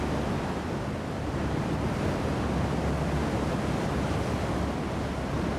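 Storm surf and wind: a steady rush of heavy waves breaking and churning over harbour structures.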